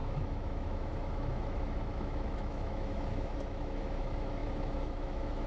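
Semi truck's engine and road noise heard inside the cab: a steady low drone with a faint even whine above it.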